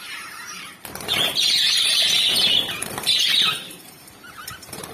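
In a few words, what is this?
budgerigar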